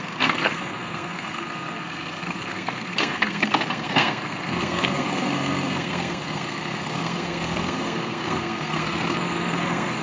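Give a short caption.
JCB backhoe loader's diesel engine running steadily while it handles heavy tree logs, with several sharp wooden knocks as the logs strike the bucket and each other.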